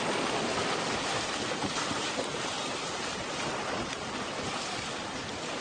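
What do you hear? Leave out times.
Sea water rushing and splashing along the hull of a sailing yacht moving fast under sail, with wind buffeting the microphone.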